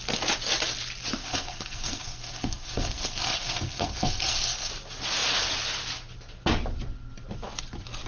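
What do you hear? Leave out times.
Clear plastic shrink wrap being torn and pulled off a cardboard trading-card box, crinkling loudly.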